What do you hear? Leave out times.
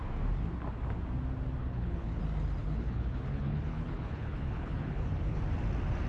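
A car driving in city traffic: steady road and engine noise with a rumble of tyres and passing traffic.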